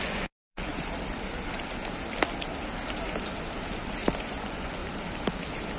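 Sleet, rain mixed with wet snow, falling on a wet street: a steady even hiss, with a few sharp single ticks of drops landing nearby. The sound drops out completely for a moment about half a second in.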